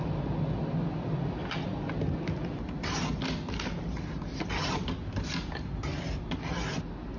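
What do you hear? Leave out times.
Hands rubbing and handling paper and card stock.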